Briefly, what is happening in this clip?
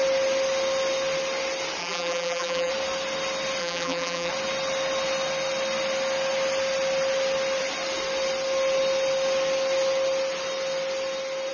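Nankai portable electric paint sprayer's turbine blower running steadily, with a high whine and the hiss of air and paint from the spray gun.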